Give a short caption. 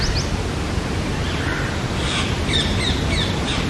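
Wild birds calling over a steady low outdoor rumble.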